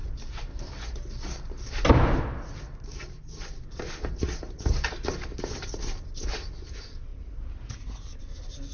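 Hands handling kitchen containers and utensils while putting together dough ingredients: quick knocks, taps and rubbing, with a heavier knock about one and a half seconds in and another about four and a half seconds in, quieter towards the end.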